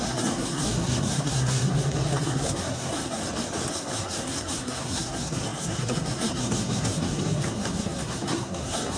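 Cloth rag rubbing sanding sealer into a yew wood frame, a steady scuffing of cloth on wood.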